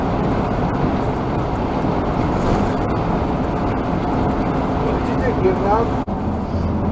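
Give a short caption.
Steady engine and tyre-on-road drone heard inside a vehicle moving at highway speed.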